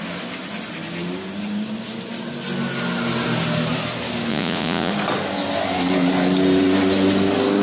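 A road vehicle's engine running and revving, rising in pitch and growing louder toward the end, then dropping off sharply, over the soft rubbing of a cloth wiping the inside of a hand planer's housing.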